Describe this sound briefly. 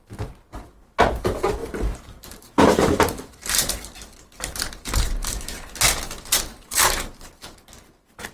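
A basketball card hobby box being opened and the card pack inside torn open: a run of sharp clicks, rips, crinkles and taps of cardboard and wrapper, with the cards set down on the table.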